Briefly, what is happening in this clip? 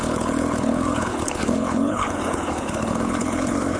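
Dirt bike engine heard from on board the bike, its pitch repeatedly rising and dropping back as the rider opens and closes the throttle over rough trail.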